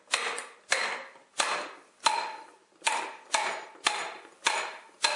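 A hand tapping repeatedly on top of a paint roller cage held upright, about ten sharp taps roughly every half-second to second, each with a short ringing decay. The taps jar the roller sleeve loose so it slides down the cage wires.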